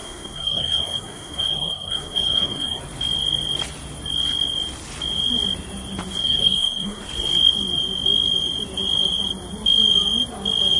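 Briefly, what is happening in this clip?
Cricket chirping.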